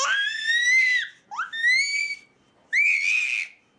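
A baby squealing with laughter: three high-pitched rising squeals of about a second each, with short pauses between.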